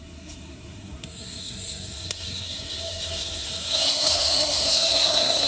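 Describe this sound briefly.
Makita DDF489 18V brushless cordless drill boring into a wooden board with a long auger bit.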